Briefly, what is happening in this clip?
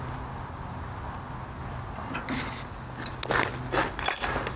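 Sparse metal clicks and clanks from a ride-on mower's steel rear tool-lift hitch being handled.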